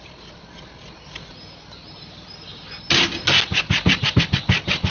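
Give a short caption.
Two runs of rapid clicking, each stopping abruptly.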